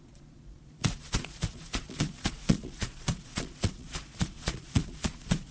Semi-Fast Steps
Just someone walking semi-fast